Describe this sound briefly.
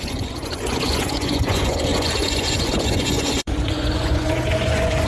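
Strong wind buffeting the microphone, a low rumble rising in loud gusts several times.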